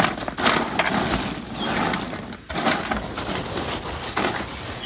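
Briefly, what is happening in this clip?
Dry, crunchy puffed rice-and-corn snack sticks being scooped out of a plastic bag and heaped by hand on a metal tray: an irregular rustling with many small clicks.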